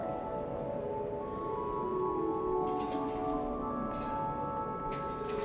San Marco, Wenecja, Włochy - Soundcheck before the organ concert
Soundcheck before the organ concert.
OLYMPUS LS-100
Venezia, Italy, 11 December, 15:28